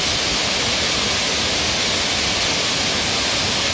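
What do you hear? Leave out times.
Waterfall in full, heavy flow: a steady rush of water cascading over rock steps.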